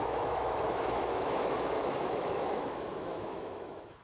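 Railcar running past on the rails with a steady rolling noise, fading away near the end.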